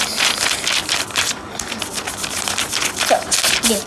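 Pencil, eraser and hand rubbing and rustling on the paper pages of a spiral notebook, in quick, irregular scratchy strokes. A short voice-like sound comes just past three seconds in.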